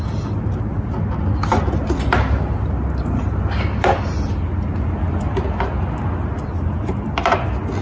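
Phillips screwdriver working the plastic push-pin clips of a car's radiator cover to start them out: four sharp clicks, spaced one to three seconds apart, over a steady low hum.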